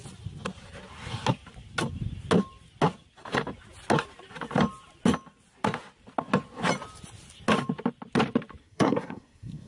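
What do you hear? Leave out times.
Machete hacking at a plastic jerrycan snake trap, cutting it open.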